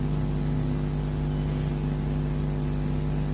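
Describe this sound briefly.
A steady low hum of several tones, unchanging throughout, with a few faint clicks.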